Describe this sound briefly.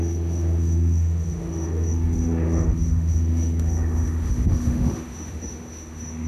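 Steady low engine drone, taken for an aircraft passing overhead out of sight.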